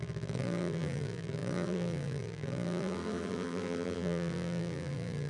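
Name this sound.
scooter exhaust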